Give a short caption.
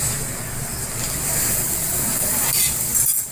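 Oiled dal-stuffed puri sizzling on a hot tawa, with a flat metal spatula scraping and tapping against the pan a few times.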